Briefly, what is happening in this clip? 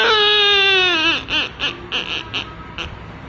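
Newborn baby crying.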